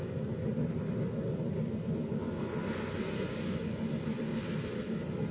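Combine harvester working in a rice field at a distance: a steady low engine drone, with a higher hiss swelling about two and a half seconds in and fading again.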